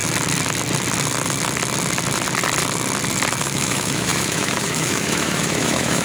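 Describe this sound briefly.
Small motorcycle engine running while riding a rough dirt trail, heard from the bike's own saddle.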